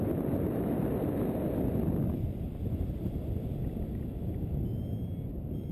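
Wind noise from the airflow of paraglider flight buffeting the camera microphone: a loud, rough rumble whose upper hiss drops away about two seconds in.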